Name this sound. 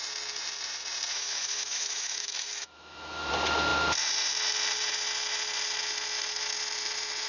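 power tool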